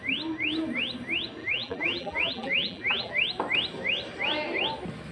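Recorded call of a rufous paradise flycatcher played from a museum exhibit speaker: a steady series of sharp, rising whistled notes, about three a second, that stops about four and a half seconds in. Near the end a single, differently shaped note follows.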